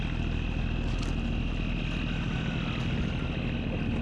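Small boat's motor running at a steady speed.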